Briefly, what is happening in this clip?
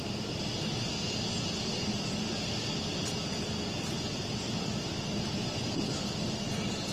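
Power plant running: a steady industrial roar with a few faint, constant high whines over it.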